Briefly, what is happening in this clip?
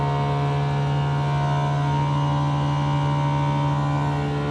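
Steady low droning hum with several held tones above it, some of which shift a few times.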